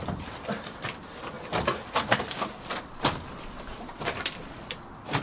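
Sticky slime on a fibreglass pool floor, clicking and snapping irregularly as it is peeled up by hand and stepped in with bare feet.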